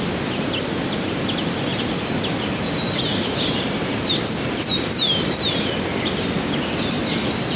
Muriqui Track - aurora
recording in the Atlantic Forest by the sunrise, hoping to hear the muriqui monkey, a highly endangered species